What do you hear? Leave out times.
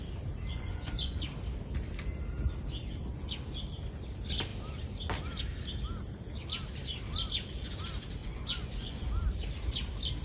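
Outdoor zoo ambience.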